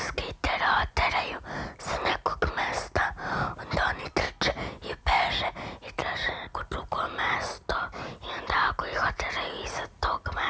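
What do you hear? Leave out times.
A woman's quiet voice-over narration, spoken near a whisper.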